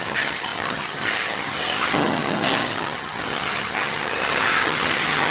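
Ice hockey play: skate blades scraping and carving across the ice in a continuous hiss, with sticks and puck clacking and a heavier knock about two seconds in.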